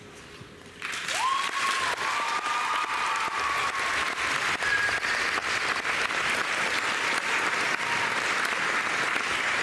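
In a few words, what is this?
applause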